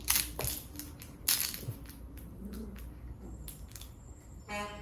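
Plush dog toy crinkling and crackling as a puppy jumps and snaps at it, in short irregular crackles, with a brief squeaky note near the end.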